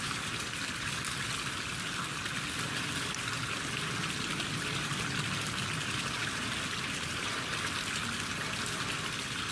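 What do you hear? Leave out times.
Steady rush of running water, with a few faint ticks here and there.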